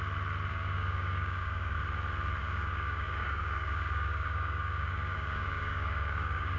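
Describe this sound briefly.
Paramotor engine running steadily in flight.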